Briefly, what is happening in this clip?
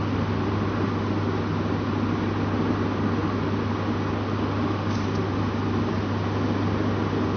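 A steady low hum with a constant hiss over it, unchanging throughout, like a fan or air-conditioner running.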